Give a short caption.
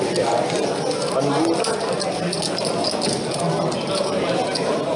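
Indistinct murmur of several people talking around the poker table, with scattered small clicks.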